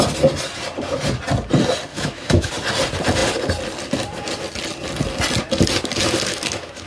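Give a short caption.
Packaging crinkling and rustling as it is handled and pulled apart, with many small clicks and taps throughout.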